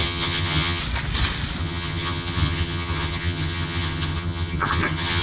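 Open wood-and-palm-frond fire crackling and hissing over a low rumble. A short high-pitched call cuts in about five seconds in.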